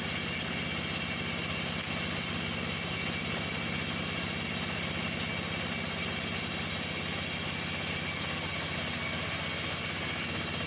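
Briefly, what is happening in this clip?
Band sawmill running steadily as a plank is ripped on its vertical blade: a constant low hum with steady higher tones over it, unchanged throughout.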